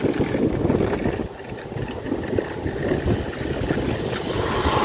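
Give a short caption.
Wind rumble and buffeting on the microphone of a moving bicycle.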